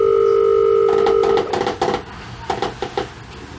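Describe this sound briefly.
Ringback tone of a phone call heard through a mobile phone's earpiece.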